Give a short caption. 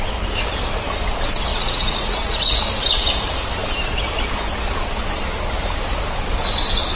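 Birds chirping in short, high, falling phrases over a quiet, steady outdoor hiss.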